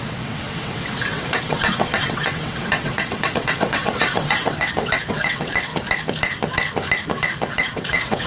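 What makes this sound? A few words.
engine crankcase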